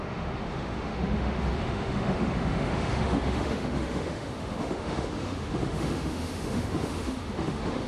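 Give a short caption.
Container freight train rolling past at close range, its wagon wheels clicking steadily over the rail joints.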